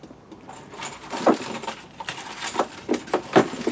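Hands rummaging through a battery charger kit's packaging and small parts. Starting about half a second in, there is a string of about a dozen sharp clicks, knocks and light rattles.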